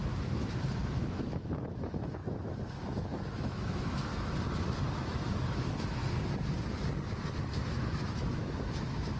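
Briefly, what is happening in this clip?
Steady road noise heard inside a car's cabin at highway speed: tyres, engine and wind blending into an even rumble.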